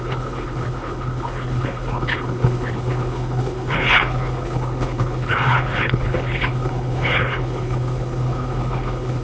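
Caterpillar D5 dozer's diesel engine running steadily, heard from inside the cab as the machine moves, with several short knocks breaking in.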